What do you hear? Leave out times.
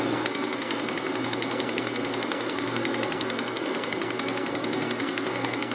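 Ford 6.4 L piezo diesel injector ticking in a rapid, even train while the tester repolarizes its piezo stack at 130 volts.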